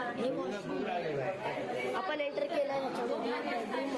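Several people, mostly women, talking over one another in a room: indistinct overlapping chatter.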